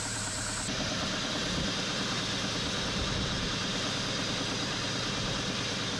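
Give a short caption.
TimberKing 2520 portable sawmill's engine running steadily at idle.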